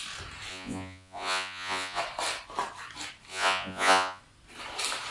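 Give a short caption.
A cat batting and pushing a cigarette pack across a wooden floor: a run of short, irregular scrapes and taps.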